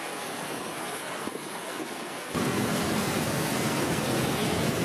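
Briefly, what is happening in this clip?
Outdoor city ambience.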